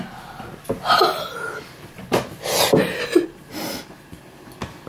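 A girl's excited breathy giggles and gasps, several short bursts of breath, with a few sharp clicks in between.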